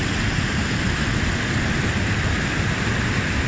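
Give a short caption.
Mountain stream rushing over small rocky cascades, a steady even rush of water.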